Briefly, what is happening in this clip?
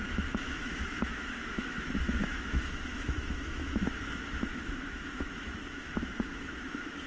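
Rushing whitewater of a river hole around an inflatable kayak surfing in it, with irregular low thumps and sharp slaps of water against the boat.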